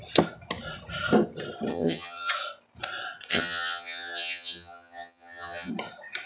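Hands working fuel lines and fittings at a diesel truck's fuel filter head: scattered sharp clicks and knocks of plastic and metal parts over rustling handling noise.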